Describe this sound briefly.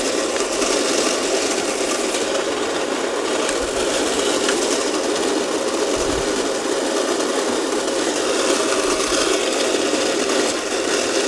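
Baratza Encore conical-burr coffee grinder running steadily, grinding 22 g of coffee at setting 18, a medium-coarse grind.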